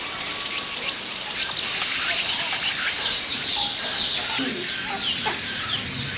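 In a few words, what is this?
sickle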